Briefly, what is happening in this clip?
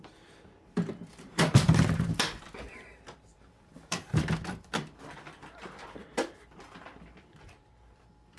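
Irregular knocks, thumps and clicks in a small room.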